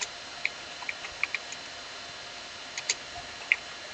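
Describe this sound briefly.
Typing on a computer keyboard: faint, irregular keystroke clicks in short runs with brief pauses.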